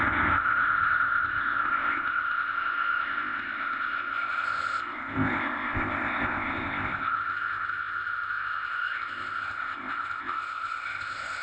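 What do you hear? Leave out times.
125cc two-stroke TaG kart engine heard from on board at racing speed, its pitch climbing under acceleration and dropping sharply as the driver lifts for each corner, several times over.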